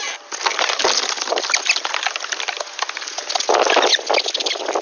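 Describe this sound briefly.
Footsteps crunching on gravel and knocking on wooden deck steps, an irregular patter of short crunches with a few louder steps.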